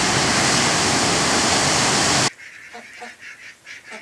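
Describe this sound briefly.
High Force waterfall on the River Tees, the heavy flow of falling water giving a loud, steady rush.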